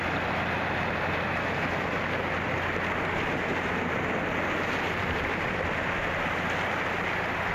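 Passing canal tugboat's diesel engine droning steadily under a loud, even rushing of water and wash.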